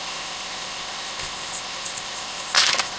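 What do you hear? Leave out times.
Hard plastic body shell of an RC scale Jeep JK being handled and worked on at a bench.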